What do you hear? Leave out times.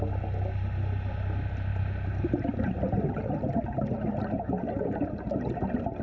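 Scuba diver breathing through an open-circuit regulator underwater.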